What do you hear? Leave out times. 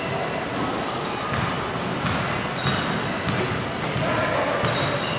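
Elliptical cross-trainers running: a steady mechanical whirr and rumble of flywheels and pedal linkages, with faint voices talking underneath.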